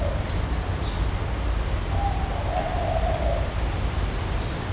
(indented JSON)
{
  "title": "劉澳鶯山宮, Jinsha Township - Birds singing",
  "date": "2014-11-03 11:18:00",
  "description": "Birds singing, next to the temple\nZoom H2n MS+XY",
  "latitude": "24.49",
  "longitude": "118.39",
  "altitude": "6",
  "timezone": "Asia/Taipei"
}